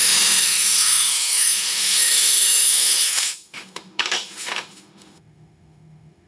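Handheld disc sander running hard against the rough live edge of a Korean mahogany slab, a loud grinding rush with a high whine. It cuts off about three and a half seconds in, followed by a few short knocks and then faint background.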